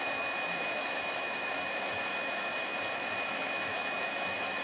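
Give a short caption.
Electric hand mixer running, its twin beaters whisking whipping cream powder and chilled milk. The motor gives a steady whirring noise with a high whine.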